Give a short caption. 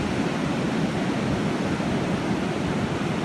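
Ocean surf breaking and washing up a flat sandy beach, a steady unbroken rush of water.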